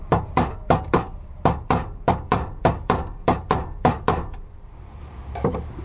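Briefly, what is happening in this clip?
Hammer tapping a screwdriver against a fuel pump lock ring to drive it around and unscrew it, done without the special removal tool.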